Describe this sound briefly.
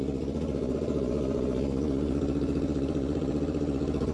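Kawasaki Ninja 300 parallel-twin engine idling steadily through a newly fitted short aftermarket muffler, just after being started.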